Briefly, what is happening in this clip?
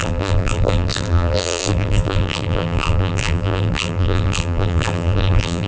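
Close-miked eating: a man crunches and chews mouthfuls of chicken gizzard curry with rice and raw water spinach stalks.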